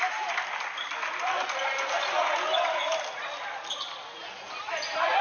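Basketball being dribbled on a hardwood gym floor, with indistinct spectators' voices echoing through the gym; the voices grow louder about four and a half seconds in.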